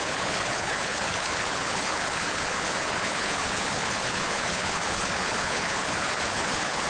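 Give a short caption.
Rain falling steadily, an even hiss of drops.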